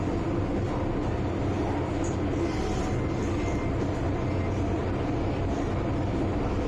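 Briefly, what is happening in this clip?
An MTR Tsuen Wan line M-Train running through a tunnel, heard from inside the car: a loud, even running rumble with a strong low hum.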